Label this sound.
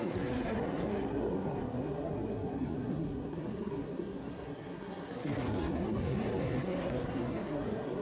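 ocean waves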